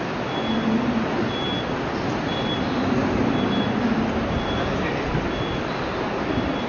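Steady rushing background noise with a short, high-pitched beep repeating about once a second.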